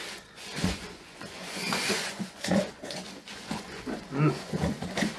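Plastic wrapping rustling and packing scraping as a bagged TV screen is lifted out of its cardboard box, with a few short pitched sounds, the loudest about halfway through.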